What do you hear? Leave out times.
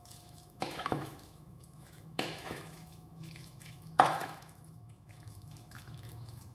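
Steel spoon stirring thick gram-flour batter full of chopped potato in a bowl.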